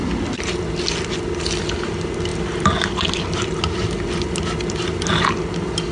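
Wooden pestle working a wet mash of fish, chili paste and green onions in a clay mortar: a few faint, scattered soft knocks and squelches over a low steady hum.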